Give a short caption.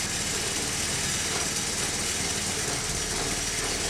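Grass chopper machine running steadily while stalks of grass are fed in and chopped.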